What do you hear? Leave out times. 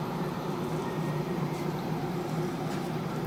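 Steady low machinery hum, like a kitchen's ventilation or refrigeration running, with a few faint clicks.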